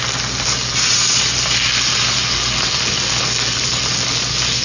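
Salmon fillets sizzling in brown butter in a stainless steel skillet as they are turned onto the skin side to crisp. The sizzle swells about a second in and then holds steady.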